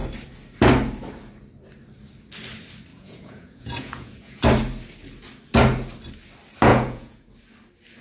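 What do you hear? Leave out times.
Meat cleaver chopping a country chicken into pieces on a wooden log chopping block.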